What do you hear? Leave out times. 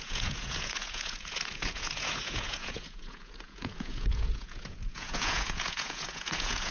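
Irregular rustling and crackling of dry forest-floor vegetation and twigs.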